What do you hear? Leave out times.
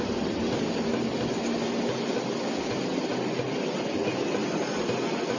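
Steady cockpit noise of a Boeing 737-500 taxiing with its engines at idle: an even rumble and hiss that holds level throughout.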